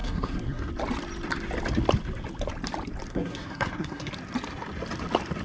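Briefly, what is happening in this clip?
Water lapping against a fishing boat's hull.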